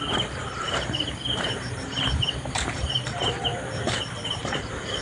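Footsteps on a dirt path, with scattered short knocks, over a steady high chirping repeated in short runs about twice a second.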